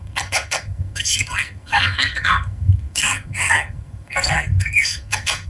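Budgerigar talking: a string of short, raspy, high-pitched bursts of mimicked speech, about eight in a row.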